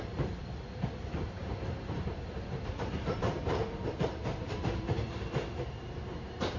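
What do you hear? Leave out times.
Hankyu 1000 series electric train running, its Toshiba permanent-magnet synchronous traction motors and inverter giving a whine that rises slowly in pitch as the train gains speed, over steady wheel-on-rail rumble and clicking rail joints.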